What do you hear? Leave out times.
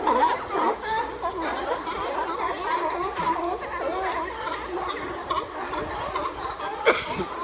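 Many California sea lions barking at once, calls overlapping continuously; this incessant barking is how males push rivals off the haul-out docks.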